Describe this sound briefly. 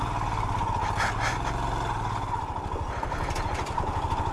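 Motorcycle engine running steadily at low revs while riding over a rough gravel track, heard close to the rider's microphone.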